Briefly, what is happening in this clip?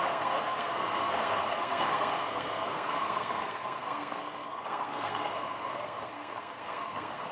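Steady road noise of a car driving: a constant rushing hum of tyres and engine.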